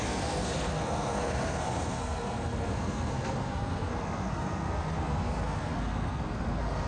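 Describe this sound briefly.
City street traffic: cars driving past on the road beside the sidewalk.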